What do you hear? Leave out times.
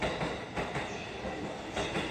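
E531 series electric commuter train accelerating away from a platform.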